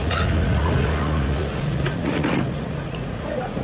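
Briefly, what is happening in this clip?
Dishes and cutlery clinking in a sink as they are washed by hand: a few sharp clinks.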